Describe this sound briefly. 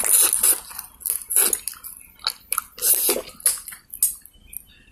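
Close-miked eating sounds: chewing shrimp and instant noodles, with repeated sharp clicks of chopsticks against a ceramic bowl.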